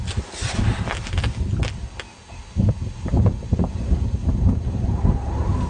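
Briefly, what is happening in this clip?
Wind buffeting the microphone.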